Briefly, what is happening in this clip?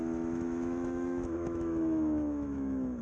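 A 300-class race motorcycle's engine at racing speed.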